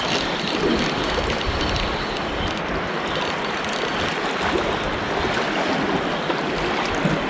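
Sea water washing and lapping steadily among the concrete tetrapods of a breakwater.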